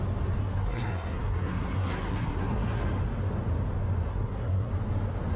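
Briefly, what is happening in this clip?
Engine and road noise from a moving open-sided tour vehicle, heard from a passenger seat: a steady low rumble with wind across the open sides.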